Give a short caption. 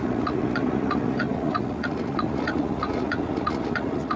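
Inside the cab of a 2020 Mack Anthem truck on the road.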